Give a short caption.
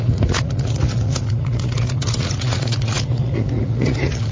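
Thin plastic packaging crinkling and tearing as a sealed toy bag is worked open by hand and cut with scissors.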